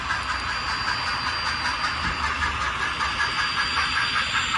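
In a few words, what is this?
model train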